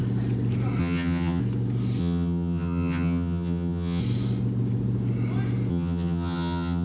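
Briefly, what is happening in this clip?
A steady low hum runs throughout under faint, indistinct voices. A few sharp metallic clicks and taps come from hand work on the rear axle hub's bolts and retainer plate.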